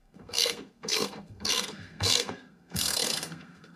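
Hand ratchet wrench clicking in five short strokes about half a second apart, the last one longer, tightening the bolts that mount a winch to its mounting plate.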